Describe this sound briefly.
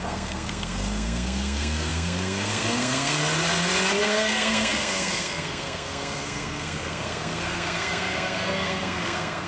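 Sports cars accelerating hard one after another, their exhaust notes rising in pitch through the revs: first an Ariel Atom pulling away.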